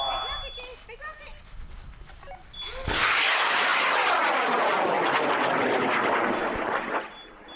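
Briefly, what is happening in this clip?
High-power rocket motor burning after liftoff.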